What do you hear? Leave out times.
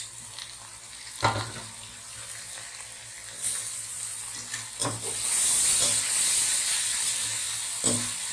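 Soaked flattened rice (poha) being stirred in a hot metal kadhai with a perforated metal spatula.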